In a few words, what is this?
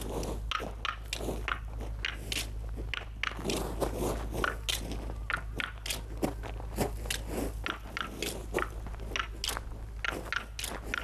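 crackling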